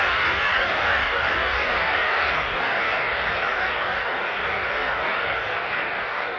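Boeing 747-400's four jet engines running at high thrust as the aircraft rolls away down the runway: a loud, steady rush with a deep rumble underneath, easing slightly near the end.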